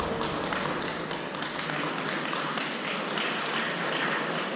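Audience applauding: many hands clapping at a steady level throughout.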